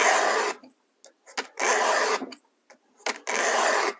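Stihl 2-in-1 chainsaw sharpener's files rasping across a chain cutter tooth in three push strokes, each just under a second long and about a second and a half apart, sharpening the tooth.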